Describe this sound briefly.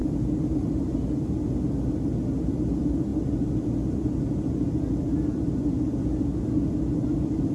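Steady cabin noise of a Boeing 737-400 in flight, heard from a window seat over the wing: the drone of its CFM56-3 turbofan engines with the rush of air along the fuselage.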